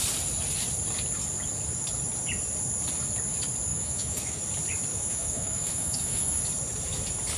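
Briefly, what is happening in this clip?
Steady, high-pitched insect chorus that runs without a break, with scattered snaps and leaf rustles as rambutan clusters are pulled from the tree.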